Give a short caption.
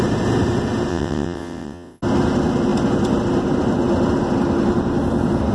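Steady drone of engine and tyre noise inside a truck's cab at highway speed.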